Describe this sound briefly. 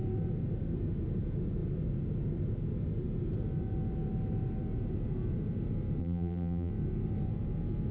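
Steady cabin roar of a Boeing 777-300ER climbing out after takeoff, heard from a window seat: its GE90-115B engines at climb thrust and the rush of air over the fuselage, deep and even. A faint thin tone above it fades in and out.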